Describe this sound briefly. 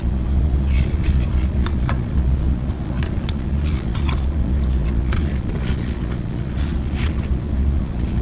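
Pokémon trading cards being handled: faint, scattered soft clicks and slides of cards taken off a stack and laid down on a table, over a low steady hum.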